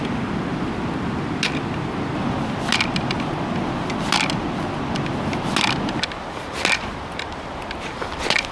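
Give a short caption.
Small hatchet chopping a beef oxtail into pieces on a wooden stump: eleven sharp chops, the first two close together.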